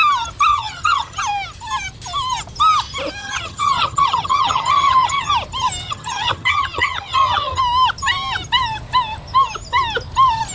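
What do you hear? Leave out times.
A litter of seven-week-old German Shorthaired Pointer puppies whimpering and whining, many short high cries overlapping one another.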